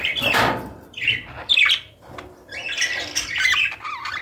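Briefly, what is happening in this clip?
Pet budgerigars calling.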